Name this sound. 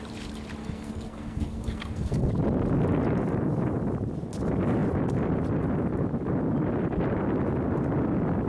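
wind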